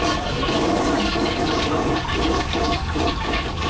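Water running steadily in the background, a continuous rushing hiss.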